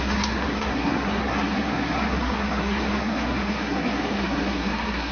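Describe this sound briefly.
Bobcat E10 mini excavator's diesel engine running steadily while it works, its note dipping and recovering several times as the hydraulics take and release load.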